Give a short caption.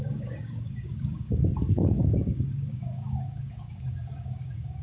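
Handling noise of an electric kettle's metal base plate being fitted back onto the kettle body.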